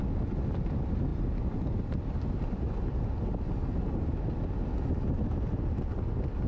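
Skiff running at speed under an Evinrude 150 outboard, with heavy wind buffeting the microphone over the engine and the rush of water; steady throughout.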